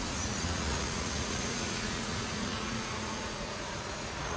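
DJI Mavic Pro quadcopter drone hovering close by, its propellers making a steady hum with a thin high motor whine. The low hum fades after about three seconds.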